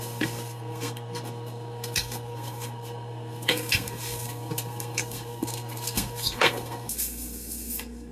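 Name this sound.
cabinet wiping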